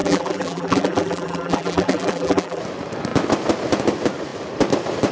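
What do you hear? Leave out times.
Aerial fireworks going off in quick succession.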